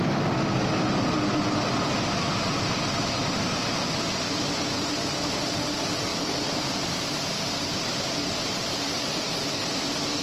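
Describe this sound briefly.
Santiago Metro Line 2 rubber-tyred train running through the station: a steady rumble and hiss with an electric motor whine that slowly falls in pitch.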